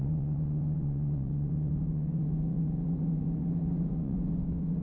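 Car engine droning steadily at constant revs while cruising at freeway speed, with tyre and road rumble heard from inside the car.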